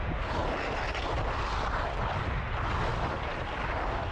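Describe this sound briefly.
Wind rushing over the microphone while skis scrape and rasp over icy, hard-packed snow and moguls on a downhill run.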